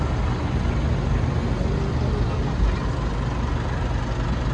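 Steady low rumble of an idling vehicle engine, with a wash of noise above it.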